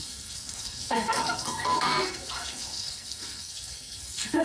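Kitchen handling sounds: a few sharp clatters and knocks of dishes and utensils, about a second in, two seconds in and again near the end, over a steady background hiss.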